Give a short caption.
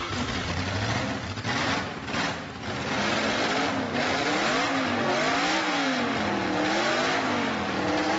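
Porsche 804 Formula 1 car's air-cooled 1.5-litre flat-eight blipped hard over and over.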